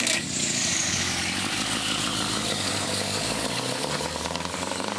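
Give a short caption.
Tuned heavy truck's diesel engine revved through loud exhaust pipes.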